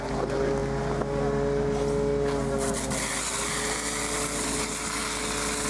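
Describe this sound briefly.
Portable fire pump engine running steadily at high revs, a constant droning whine.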